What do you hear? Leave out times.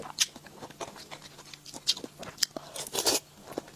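Close-miked biting and chewing of juicy pepino melon (ginseng fruit): irregular wet, crisp mouth clicks and crackles.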